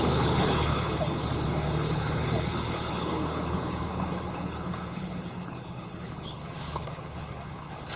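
A motor vehicle's engine running with a steady low hum, loudest at the start and fading away over the seconds. Three short, sharp hits come about a second apart near the end.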